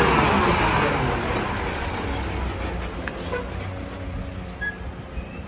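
Mack rear-loader garbage truck's diesel engine driving close past and slowing, its pitch falling and its sound fading over a few seconds into a low idle rumble. A single sharp knock comes near the end.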